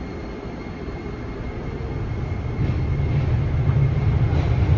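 Toei Oedo Line 12-600 series linear-motor subway car with Hitachi SiC VVVF inverter pulling away from a station, heard from inside the car. A faint steady high tone sounds as it starts moving, then the low running rumble grows louder from about two and a half seconds in as the train picks up speed.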